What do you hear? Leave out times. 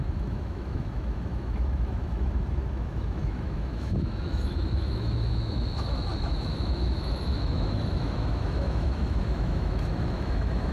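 Steady street-traffic rumble at a tram stop, with a Berlin Flexity tram standing at the platform.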